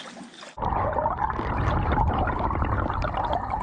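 Pool water splashing as a German Shepherd paddles, then, about half a second in, the same swimming heard from underwater: a muffled low churning with bubbling, until it cuts back to surface splashing near the end.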